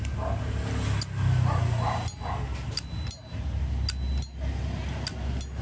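A 1993 Zippo lighter being handled: a string of sharp metallic clicks and clinks, some with a brief bright ring, as the hinged lid and the chrome insert are worked. A steady low rumble runs underneath, and a dog yips faintly a few times.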